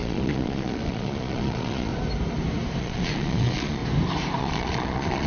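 Freight cars creeping forward from a standstill, a steady low rumble with a run of short clicks and creaks from wheels and couplers about three and a half seconds in, as the slack runs out of the train.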